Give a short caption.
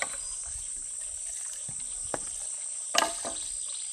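Steady high-pitched insect chorus, with a scatter of sharp irregular knocks and clatters over the first two-thirds.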